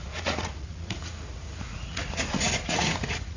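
Light plastic clicks and taps from a multi-disc DVD case's fold-out trays being opened out and handled, a few scattered ticks with a slightly louder cluster about two and a half seconds in.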